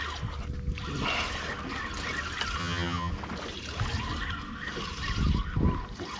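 Water sloshing and trickling against a small fishing boat's hull, mixed with wind noise on the microphone. A louder low rumble for about a second around four and a half to five and a half seconds in.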